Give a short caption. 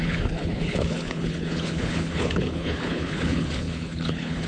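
Baitcasting reel being cranked while a bass is fought from a fishing kayak, over a steady low hum, with a few short clicks and knocks.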